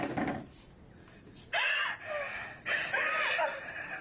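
Girls' high-pitched shrieks and squealing laughter in short bursts, starting about two seconds in after a brief lull.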